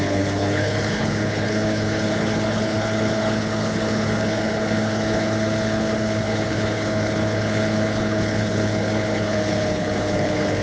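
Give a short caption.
Arctic Cat side-by-side UTV engine running under way, heard from inside the open cab.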